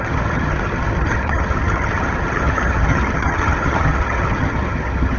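Rushing whitewater heard close to the water surface, with a low rumble. Two sharp clicks come about two seconds apart.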